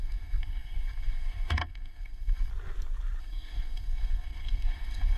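Downhill mountain bike rattling over a rocky dirt trail, heard from a handlebar-mounted action camera, under a steady low rumble of wind on the microphone. A single sharp knock about one and a half seconds in.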